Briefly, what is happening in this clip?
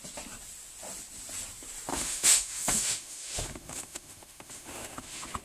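Handling noise from a hand-held camera being moved around: light rustling and brushing with a few soft clicks and knocks.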